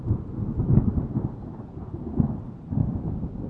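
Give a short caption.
Thunder rolling.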